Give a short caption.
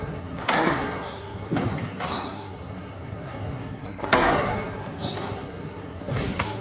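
Squash ball being struck by rackets and hitting the walls of a glass court during a rally.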